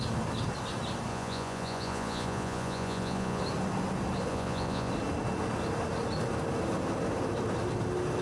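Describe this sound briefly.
Outdoor ambience.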